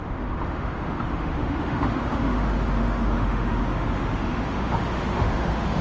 Berlin Wall of Sound, bridge over Teltowkanal at traffic light 080909